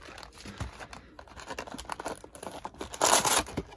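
A Topps baseball-card jumbo box being worked open by hand: small scratches and clicks of the packaging, then one loud tear about three seconds in.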